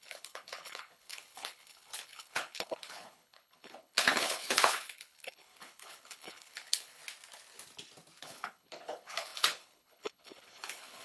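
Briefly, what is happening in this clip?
Foam radio-controlled model aeroplane being crushed under stiletto heels: irregular bursts of crunching and cracking foam.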